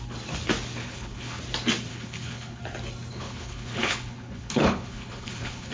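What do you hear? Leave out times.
Spatula scraping and knocking around the inside of a plant pot to loosen a root-bound plant.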